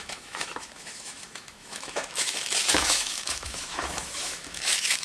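Cardboard and plastic packaging of a boxed pair of earphones rustling and crinkling as hands unpack it, in irregular handling noises with a louder stretch about halfway through and another near the end.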